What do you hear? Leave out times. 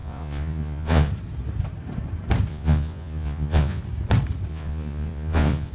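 Aerial firework shells bursting in a rapid barrage.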